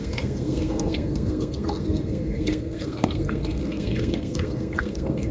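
A Rottweiler–Labrador cross puppy chewing soft sapodilla fruit: faint, irregular wet mouth clicks and smacks.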